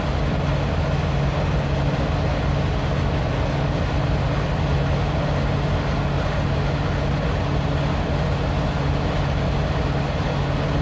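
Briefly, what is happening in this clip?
Steady hum of an idling engine.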